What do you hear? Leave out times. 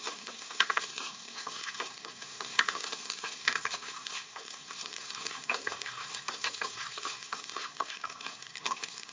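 Beaten eggs frying in olive oil in a nonstick pan, with a steady sizzle. Many short sharp scrapes and taps come from a wooden spatula on the pan as the eggs are broken up and scrambled.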